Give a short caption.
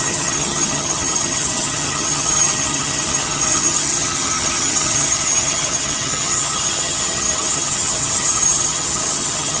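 Steady jet whine over a broad rumble from an Airbus A320 during pushback by a tow tug, holding an even level throughout.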